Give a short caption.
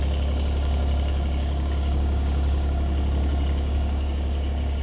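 Kubota U17-3 mini excavator's three-cylinder diesel engine idling steadily, run after a hydraulic oil change to warm the fresh oil and bleed air from the hydraulic system.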